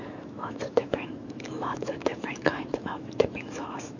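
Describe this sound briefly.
Close-miked whispering, scattered with small sharp clicks and taps from fingers handling food.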